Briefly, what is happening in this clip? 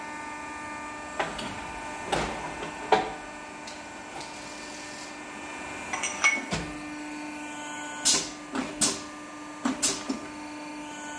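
Hydraulic tube end-forming machine running with a steady hum while a stainless exhaust tube is reduced on it.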